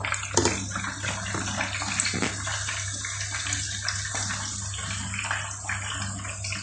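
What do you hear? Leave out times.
Chicken pieces deep-frying in hot oil in a pot, a steady sizzle dotted with crackles and a few sharper pops.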